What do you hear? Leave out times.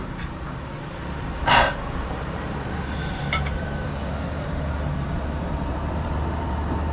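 A metal spoon clinking and scraping against a small ceramic bowl of rice while eating.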